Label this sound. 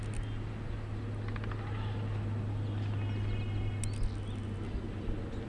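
outdoor ambience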